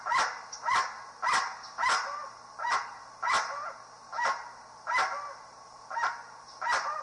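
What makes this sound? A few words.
guan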